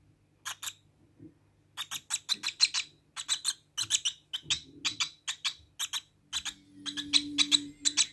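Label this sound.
lovebird chick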